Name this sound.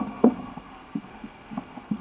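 bicycle ride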